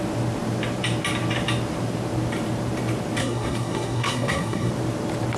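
Light metallic clicks and ticks of radiator mounting screws and washers being handled and set by hand into a computer water-cooling radiator: a quick cluster about a second in, then scattered single clicks, the loudest just past four seconds. A steady low hum runs underneath.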